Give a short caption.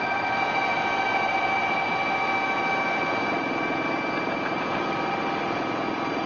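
Helicopter cabin noise in flight: a loud, steady rush with several steady high whining tones over it.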